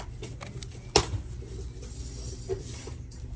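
A woven basket being handled: light rustling and one sharp knock about a second in, over a steady low hum.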